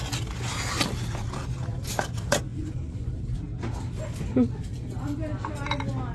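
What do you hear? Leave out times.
Store ambience under a steady low hum, with scattered light clicks and knocks of ceramics and a cardboard box being handled on a shelf.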